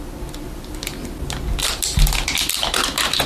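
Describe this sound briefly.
Clicks and crinkles of a plastic-wrapped toy ball being picked at and peeled open by hand.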